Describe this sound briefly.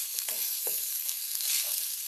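Boiled potatoes frying in spiced oil in a frying pan, sizzling as a steel slotted spatula stirs and scrapes them.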